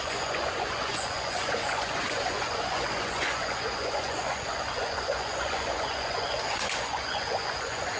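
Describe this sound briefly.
Steady rush of a flowing stream, with insects calling in two steady high tones. A few sharp clicks stand out.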